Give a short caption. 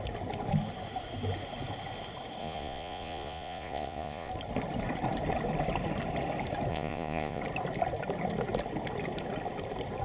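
Scuba breathing heard underwater through the camera housing: a steady bubbling rush of water.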